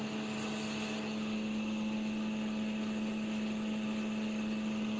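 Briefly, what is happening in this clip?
Electric wood planer (randa machine) running at full speed: a steady motor hum with overtones and a high whine from the spinning cutter block.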